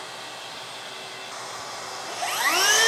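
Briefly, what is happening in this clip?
Makita GSR02 40V XGT 10-1/4-inch rear-handle circular saw, brushless motor, spinning up with a rising whine that levels off.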